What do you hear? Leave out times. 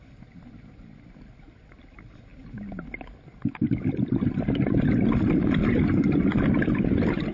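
Scuba diver breathing underwater.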